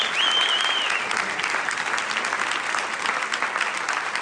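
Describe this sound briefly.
Audience applauding, a dense steady patter of many hands clapping.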